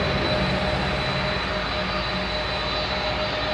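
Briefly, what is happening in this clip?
C-5 Galaxy's four turbofan jet engines running as the aircraft rolls along the runway.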